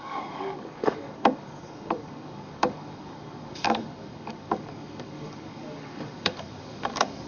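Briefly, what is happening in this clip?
Irregular sharp metallic clicks of a 10 mm open-end spanner working the pivot nut of a Honda Forza 125 handlebar brake lever, with a flat screwdriver holding the pivot bolt. The nut is being snugged only lightly, to under 5 Nm.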